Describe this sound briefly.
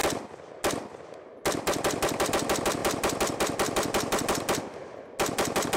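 Huldra MK IV AR-15 rifle firing 5.56 mm brass-cased rounds semi-automatically: four spaced shots.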